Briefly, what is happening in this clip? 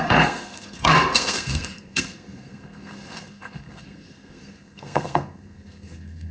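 A few sharp knocks and clatters of kitchenware being handled.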